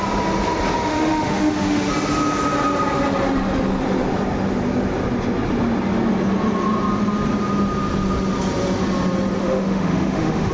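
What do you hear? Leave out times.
Comeng electric suburban train pulling into a station.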